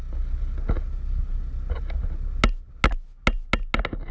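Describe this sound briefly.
Open vintage army-style jeep on the move, heard from the side of the body.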